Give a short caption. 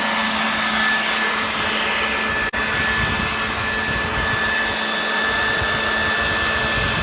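Electric blower switched on.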